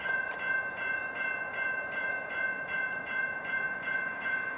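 Railroad grade-crossing warning bell ringing steadily, about two and a half strikes a second, sounding while the crossing is active for an approaching train.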